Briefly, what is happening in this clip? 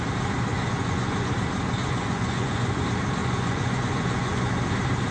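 Detroit diesel engine of a 2015 Peterbilt 389 glider truck idling steadily, freshly cranked and warming up.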